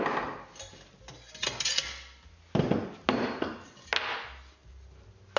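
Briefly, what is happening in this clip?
Strikes on a thin brass carriage-lamp body set over a bench stake.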